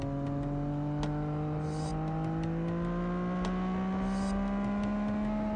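Motorcycle engine pulling steadily under way, its pitch rising slowly as the bike accelerates in one gear after a shift at the start, with wind rush at the rider's helmet.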